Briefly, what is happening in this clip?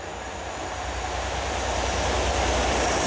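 Class 57/3 diesel locomotive running light engine.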